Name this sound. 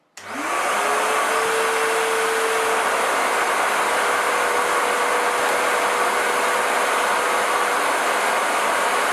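vacuum cleaner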